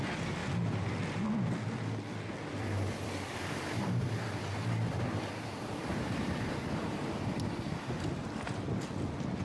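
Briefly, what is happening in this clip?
Street noise.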